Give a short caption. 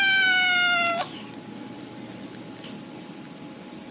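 Domestic cat giving two long, drawn-out meows, each sliding slowly down in pitch.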